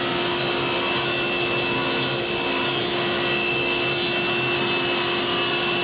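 Laguna Fusion F2 table saw running steadily while its blade is slowly raised up through the plywood base of a crosscut sled, cutting the kerf slot from below: a steady motor tone with the hiss of the blade in wood.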